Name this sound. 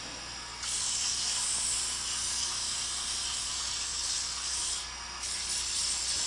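wood lathe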